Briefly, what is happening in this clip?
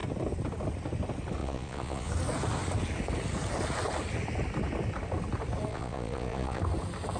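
Car driving on a snowy road with snow chains on its tyres.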